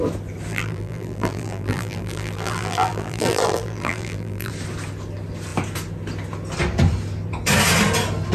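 Handling noises in a kitchen over a steady low hum: scattered light knocks and clicks, a sharp clatter about three seconds in as a grill plate is lifted, and a rustling scrape near the end.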